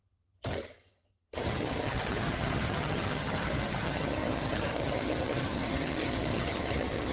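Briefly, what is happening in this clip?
Cordless impact driver on the flywheel nut of a seized Tecumseh lawnmower engine, trying to spin it over.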